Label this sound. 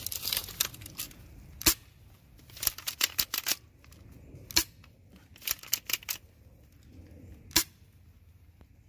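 dry leaves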